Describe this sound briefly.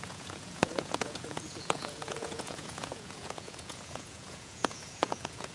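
Steady rain, with irregular sharp ticks of drops striking close by.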